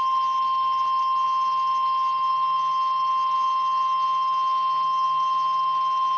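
NOAA Weather Radio 1050 Hz warning alarm tone: a single loud, steady beep held without a break. It signals that a weather warning broadcast is about to follow, here a severe thunderstorm warning.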